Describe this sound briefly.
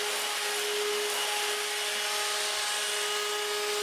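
Russell Hobbs cordless stick vacuum cleaner running at full speed with a steady high-pitched motor whine while sucking dust off a tiled floor.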